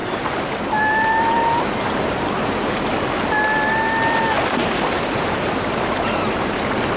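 Steady rushing outdoor ambience, with two long, even whistled notes: one about a second in, the other a couple of seconds later, each held about a second.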